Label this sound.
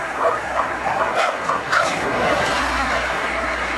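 dog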